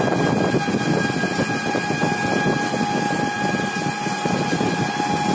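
Three-wheeled rickshaw driving along a road, heard from inside: a steady rumble of motor and road noise with a constant high whine over it.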